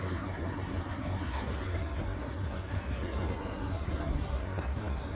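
Steady rushing noise of open water and wind, with a low, unsteady rumble underneath.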